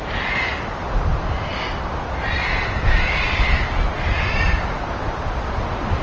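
Crows cawing: a run of about six short, harsh caws in quick succession.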